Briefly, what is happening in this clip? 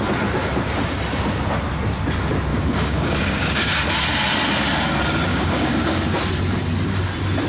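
Freight train of covered hopper cars rolling past, steel wheels running on the rails with clacking and squealing. Its steady, loud rumble carries on after the last car passes.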